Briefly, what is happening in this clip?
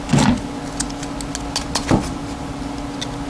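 Scattered small clicks and taps of a precision screwdriver and small metal parts on an opened iPhone 4 during reassembly.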